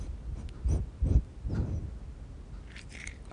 Sound effects > Animals
Cat sniffing mic
Subject : A elderly female Cat called "minette" sniffing the microphone. Date YMD : 2025 04 22 Location : Gergueil France Hardware : Tascam FR-AV2 Rode NT5 handheld. Weather : Processing : Trimmed and Normalized in Audacity. a HPF might have been applied.